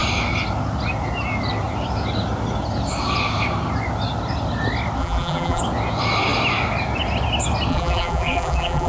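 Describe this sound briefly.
Several birds chirping and calling in a busy overlapping chorus.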